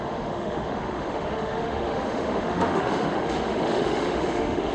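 R160 subway train pulling into the station out of the tunnel: the steady noise of its wheels on the rails grows louder, stepping up about three seconds in as the front car reaches the platform.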